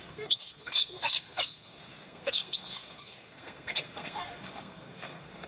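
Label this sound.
monkey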